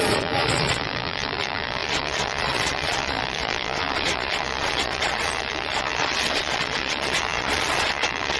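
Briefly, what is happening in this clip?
Toy trains running fast on plastic track, a steady loud rattle of motor and wheels clattering over the track joints.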